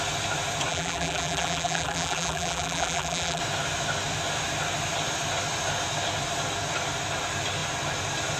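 Steady rumble and hiss of locomotives at a station, a steam locomotive standing among diesel locomotives. The sound cuts off suddenly near the end.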